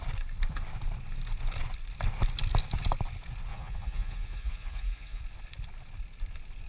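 A mountain bike rolling down rough dirt singletrack, its frame and drivetrain rattling and clicking over rocks and roots, with a denser cluster of knocks about two and a half seconds in. A steady rumble of wind on the microphone runs underneath.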